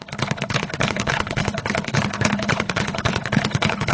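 A fast, even run of sharp knocks, many to the second, with a faint steady tone beneath.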